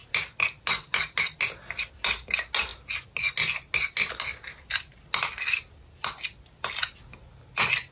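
Metal spoon scraping and clinking against a ceramic plate as sauce is scraped off it: a quick, irregular run of short clicks and scrapes, with a short lull shortly before the end.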